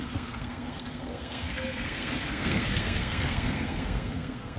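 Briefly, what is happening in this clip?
Wet-street traffic.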